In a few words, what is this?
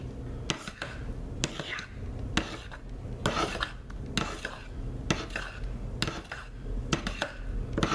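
spoon stirring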